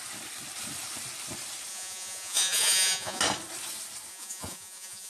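Sauce-coated eggplant and potato sizzling in a nonstick frying pan, with a loud spell of a metal spoon scraping and clattering against the pan about halfway through as the finished stir-fry is worked loose. Quieter sizzling follows.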